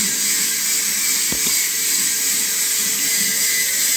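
Steady background hiss of the recording during a pause in the talk, with one faint click about one and a half seconds in.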